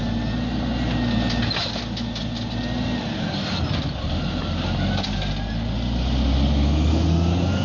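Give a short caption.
Peterbilt 320 garbage truck with an Amrep automated side loader, its engine revving up, holding and dropping back several times to drive the hydraulics as the arm lifts and dumps carts. A whine rises and falls with each rev, over clattering of carts and garbage.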